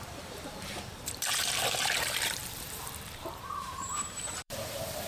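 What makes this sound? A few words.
pouring water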